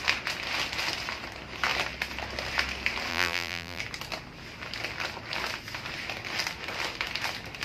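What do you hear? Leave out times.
Sheets of patterned flower-wrapping paper crinkling and rustling without a break as hands fold and gather them around a bouquet, full of small crackles.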